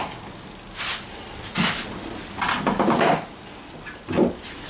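Irregular wooden knocks and clatter of hand tools being handled against a wooden rail on a fibreglass boat hull. One knock, about four and a half seconds in, is louder and deeper than the rest.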